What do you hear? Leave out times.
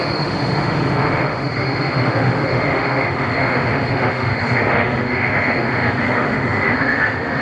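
Jet noise of an Ilyushin Il-76T's four Soloviev D-30KP turbofan engines as the aircraft passes low overhead on landing approach.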